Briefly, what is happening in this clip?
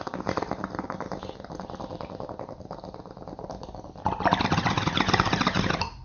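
Water in a glass bong bubbling as smoke is drawn through it.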